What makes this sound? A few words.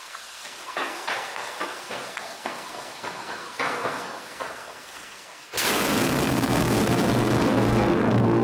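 firecracker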